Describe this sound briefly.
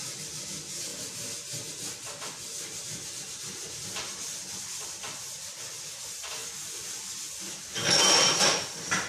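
Scrubbing the metal hob of a gas cooker by hand with soap to lift a stain.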